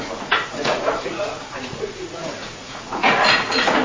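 Indistinct chatter of several people working at tables, with knocks and clatter of junk being handled. There is a sharp knock at the start and another about half a second in, and a louder run of clatter about three seconds in.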